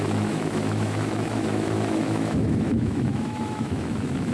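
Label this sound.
engine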